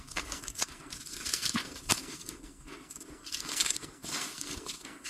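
Dry kindling being handled: thin pine-wood splinters snapping and dry pine needles rustling and crackling, with several sharp snaps spread through.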